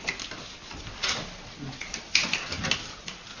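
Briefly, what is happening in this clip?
A litter of Vizsla puppies scrambling in a wooden whelping box.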